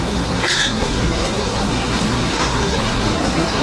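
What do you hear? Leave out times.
Steady kitchen background noise like running water, over a low machine hum, with a few light clicks.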